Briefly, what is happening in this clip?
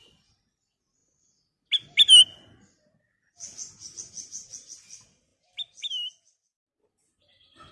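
Ruby-throated bulbul (kutilang emas) calling.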